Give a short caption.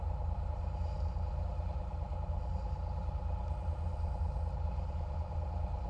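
Small catamaran cruiser's engine running steadily under way, a constant low rumble with a steady whine above it.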